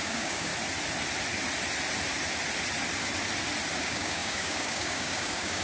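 Floodwater from an overflowing river rushing across a road, a steady, even roar of moving water with no let-up.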